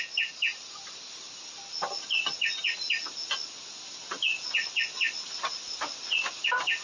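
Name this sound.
birds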